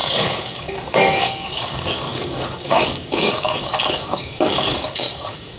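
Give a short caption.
Soaked rice and split moong dal tipped over a slotted steel draining plate into a steel pot.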